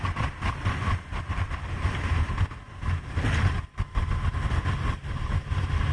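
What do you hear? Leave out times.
Rushing wind and water noise from a small outboard-powered fishing boat running at speed, heard from the bow, buffeting and uneven with a faint steady hum.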